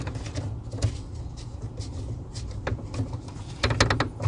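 A torque screwdriver being worked on terminal screws with gloved hands: scattered small clicks and rustling, over a low steady hum.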